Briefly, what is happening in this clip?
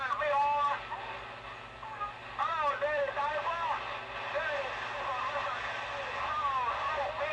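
A distant station's voice received over a CB radio, coming in thin and narrow-toned through the receiver's speaker with a steady hum beneath it, the words not clear enough to make out.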